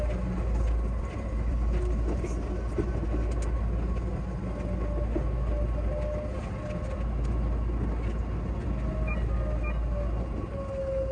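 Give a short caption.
Keihan 8000 series train running along the line, heard from the driver's cab: a steady rumble of wheels and running gear with faint shifting motor tones.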